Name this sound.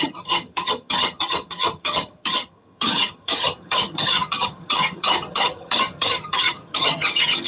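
spatula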